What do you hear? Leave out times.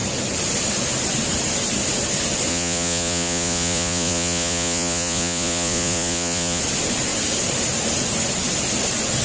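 Steady, unbroken rush of a waterfall, with a constant high hiss on top.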